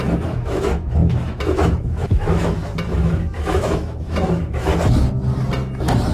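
Hand bench plane pushed along a wooden workbench top in steady back-and-forth strokes, about two a second, each stroke a rasping shave of wood as the top is planed flat.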